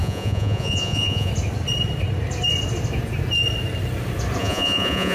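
A bird chirping: about six short, high, even notes, roughly a second apart, over a steady low rumble of background noise.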